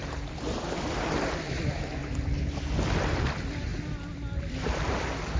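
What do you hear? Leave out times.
Small waves breaking and washing up a sandy shore in repeated surges, with wind rumbling on the microphone.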